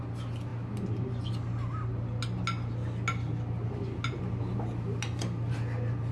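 Metal spoons clinking against each other and a small glass bowl as a tuna mixture is shaped into quenelles between two spoons: a handful of light, scattered clinks with a short ring. A steady low hum runs underneath.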